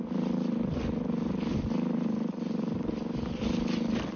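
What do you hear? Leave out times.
A steady low mechanical drone made of several held tones, like a running engine.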